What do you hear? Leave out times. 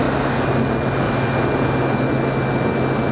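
A Phoenix 2000 RC motor glider in flight, heard through its onboard camera: the electric motor and propeller make a steady low drone with a thin high whine, over wind rushing past the airframe. The sound holds level and unchanged.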